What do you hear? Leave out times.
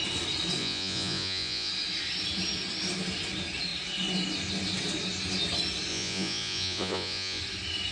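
Tap water running into a steel sink while plastic canary drinkers are rinsed and scrubbed, with three sharp knocks of plastic against the sink. Over it, canaries sing in long, wavering high trills that come and go.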